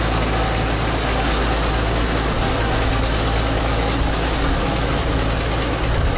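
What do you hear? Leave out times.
GE 45-ton diesel locomotive running under way, heard from aboard: a steady low engine rumble with a faint tone that slowly rises in pitch as the train moves along.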